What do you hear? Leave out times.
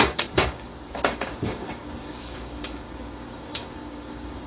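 Spatula knocking and scraping against a frying pan and a ceramic plate as fried eggs are lifted out and laid on the plate.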